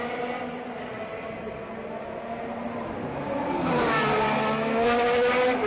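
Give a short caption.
Formula 1 cars' 1.6-litre turbocharged V6 hybrid engines running past at racing speed. One car fades away.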